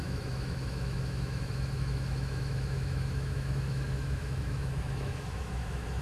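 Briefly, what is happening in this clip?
BharatBenz truck's diesel engine running while driving, heard from inside the cab as a loud, low drone.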